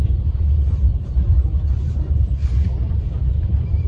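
Low, steady rumble of a moving passenger train, heard from inside a sleeping compartment.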